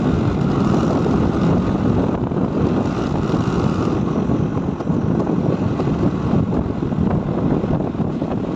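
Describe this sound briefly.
Motorcycle being ridden.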